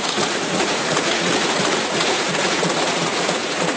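Many members of a parliamentary chamber applauding together: a dense, steady patter of many hands that eases slightly near the end.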